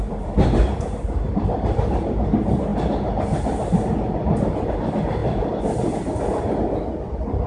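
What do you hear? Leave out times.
Toronto subway train running along the track, heard from inside the car: a continuous rumble of wheels on rail with clickety-clack over the rail joints.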